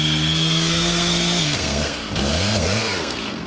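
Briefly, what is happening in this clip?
Stihl two-stroke chainsaw idling, blipped a few times.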